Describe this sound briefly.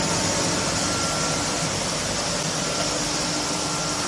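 Wood sawdust pellet production line running: a loud, steady machine hum with several steady tones and a strong high hiss.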